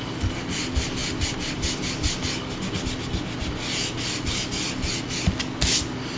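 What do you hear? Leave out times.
A hand and a kneadable eraser rubbing over drawing paper in quick, uneven strokes, lifting the pencil lines from an inked drawing.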